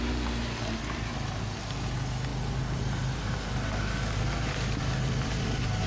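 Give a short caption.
1993 Rover Mini Cooper 1.3's four-cylinder engine running at low revs as the car drives slowly.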